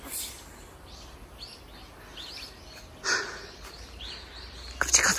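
Small birds chirping in the trees: short high calls repeating about every half second. A louder noise close to the microphone comes about halfway through, and a cluster of them comes near the end.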